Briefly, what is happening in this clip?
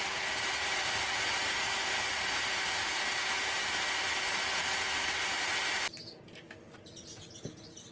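Electric drill with a paddle mixer running steadily at high speed, churning self-leveling underlayment mixed with water in a bucket.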